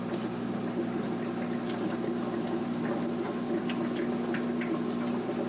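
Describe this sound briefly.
Aquarium sponge filter's airlift tube bubbling: a stream of small air bubbles popping and splashing at the water surface, heard as faint irregular ticks over a low steady hum.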